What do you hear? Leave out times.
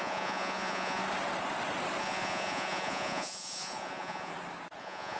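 Heavy trucks passing with their diesel engines running loud.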